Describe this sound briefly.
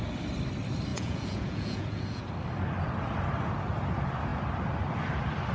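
Steady low rumble of outdoor background noise.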